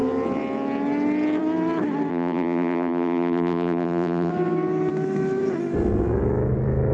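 Racing motorcycle engine accelerating hard up through the gears. The pitch climbs steadily and drops back briefly at each gear change, then climbs again.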